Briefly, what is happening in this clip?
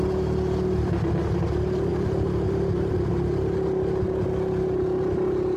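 Quad bike (ATV) engine running loud and steady at riding speed.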